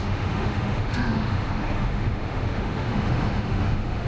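Road noise of a moving car heard from inside the cabin, a steady low rumble.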